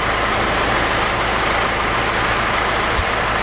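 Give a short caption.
Tractor's diesel engine idling steadily.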